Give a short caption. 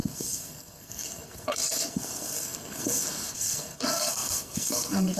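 Metal spatula scraping and clanking against a large wok as a chopped meat and vegetable mixture is stirred and tossed, in irregular strokes.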